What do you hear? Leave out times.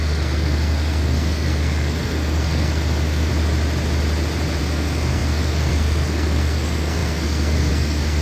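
Diesel engines of a passenger train standing in the station, idling: a steady, unbroken low hum.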